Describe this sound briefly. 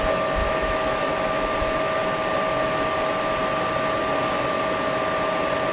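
Cooling fans of a GPU mining rig running at high speed under mining load: a steady airflow hiss with a constant, unchanging whine in it.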